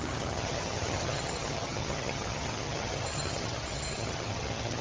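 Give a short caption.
Heavy rain falling steadily on a wet street, an even hiss.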